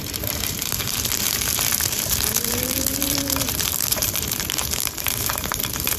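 Dried fish frying in hot oil in a pan: a steady sizzle full of sharp crackles and pops.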